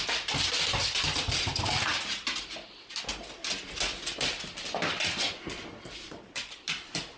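Two pit bulls scrambling after a rubber toy ball on a hardwood floor, their claws clicking and scrabbling in a busy run of clicks and scuffs.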